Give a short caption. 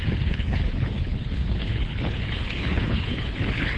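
Wind rushing over a handlebar-mounted GoPro's microphone while riding, mixed with a mountain bike's tyres rolling over a dirt and gravel track. The sound is a steady, heavy rumble and hiss with small scattered bumps.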